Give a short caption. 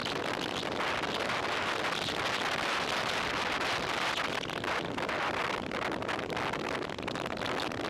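Wind rushing over the microphone of a handlebar-mounted camera on a moving bicycle, mixed with road noise.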